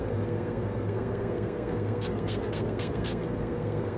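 A fine-mist pump spray bottle of facial priming water spritzed about six times in quick succession, each spritz a short hiss, starting about two seconds in.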